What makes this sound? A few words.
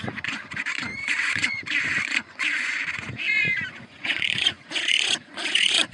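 duck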